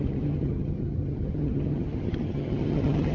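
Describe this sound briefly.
Wind buffeting the microphone of an action camera in flight under a tandem paraglider: a steady low rumble.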